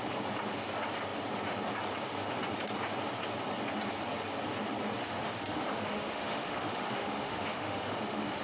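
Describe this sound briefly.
Hoover VisionHD condenser tumble dryer (VHC 681B) running a bone-dry sensor cycle. Its motor and fan give a steady hum with a regular throb from the turning drum, and scattered light clicks come from the tumbling load.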